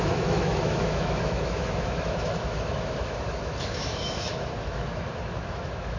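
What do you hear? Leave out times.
Empty coal train's hopper cars rolling past with wheel squeal over a steady rumble.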